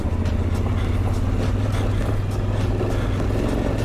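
Adventure motorcycle engine running steadily under load while riding up a loose, rocky mountain track, its pitch nearly even.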